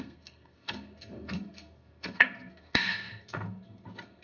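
Kitchen knife chopping eggplant on a wooden cutting board: a run of short knocks of the blade on the board, uneven, about two or three a second, with a couple of louder strikes near the middle.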